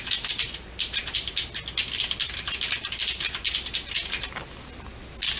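Typing on a computer keyboard: a fast, steady run of keystrokes for about four and a half seconds, a pause of about a second, then a few more keystrokes near the end.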